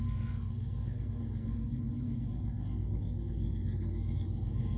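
A Chevy Astro van's 4.3-litre Vortec V6 idling steadily just after start-up, heard through a home-built catless dual exhaust with a Flowmaster 40 series dual-inlet, dual-outlet muffler. The exhaust note is low and deep.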